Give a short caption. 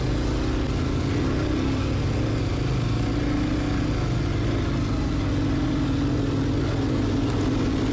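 Four-wheel-drive vehicle's engine running steadily while driving.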